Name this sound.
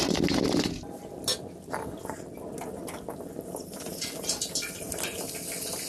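sizzling food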